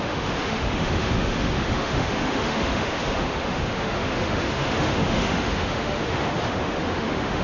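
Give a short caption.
Whitewater rapids rushing and splashing around a kayak, heard close up from the boat as it runs the rapid: a loud, steady roar of churning water.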